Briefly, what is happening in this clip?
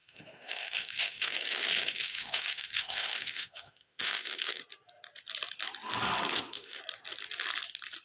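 Thin clear plastic toy packets crinkling and tearing as small toys are unwrapped by hand: a busy run of crackles with a couple of short breaks.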